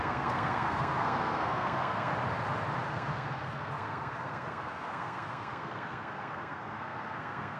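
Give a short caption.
Jet airliner engines.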